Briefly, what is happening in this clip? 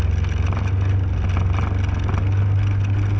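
Engine of a 2015 Polaris RZR XP4 1000 side-by-side, a 999 cc parallel twin, heard from on board as it drives a dirt trail, its pitch rising and falling with the throttle.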